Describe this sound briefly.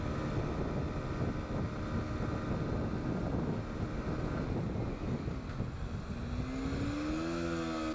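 Motorcycle engine pulling up through the gears.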